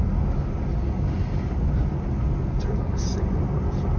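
Steady low rumble of tyre and engine noise heard from inside a car driving along a paved road.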